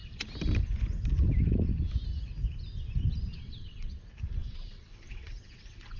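Wild birds chirping and calling over a low rumble of wind noise on the microphone. The rumble swells about a half to two seconds in, then eases.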